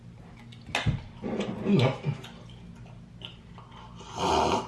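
Close-up eating sounds: chewing and wet mouth noises from about a second in, then a loud slurp from a mug near the end.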